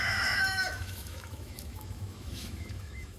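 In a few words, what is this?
rooster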